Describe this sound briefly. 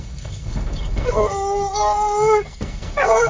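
Ariégeois scent hounds baying, a series of long, drawn-out bays and shorter cries with brief pauses between, the voice hounds give when working a hare's scent.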